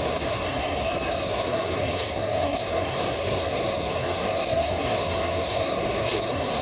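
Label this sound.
brush cutter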